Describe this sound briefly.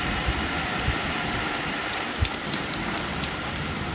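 A spray of water pattering steadily on a corrugated roof sheet and a mud-and-bottle wall, like heavy rain, with many small drop ticks.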